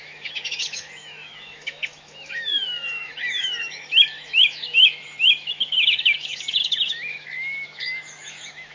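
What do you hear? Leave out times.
Songbirds singing and chirping, several at once, with quick runs of repeated notes. A faint steady low hum lies underneath.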